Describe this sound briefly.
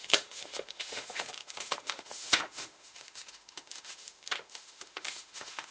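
Printer paper being folded by hand: irregular crinkling and rustling with sharp crackles as layered creases are pressed in.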